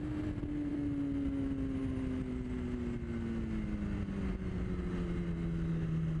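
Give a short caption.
Kawasaki ZX-10R sportbike's inline-four engine heard onboard at speed, with steady wind rush over the microphone.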